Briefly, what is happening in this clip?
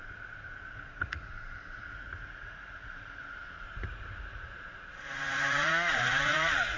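A chainsaw revs briefly.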